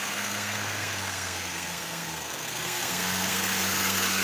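Model aeroplane motor spinning a propeller, pushing a toy train caboose and two tank cars along the track: a steady drone with the rush of air from the prop. Its pitch dips about two seconds in, then rises and grows louder, and falls away near the end.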